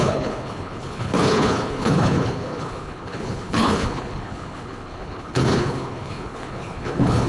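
A cardboard air-conditioner carton being handled and opened: about six irregular thumps and knocks, with scraping of cardboard between them.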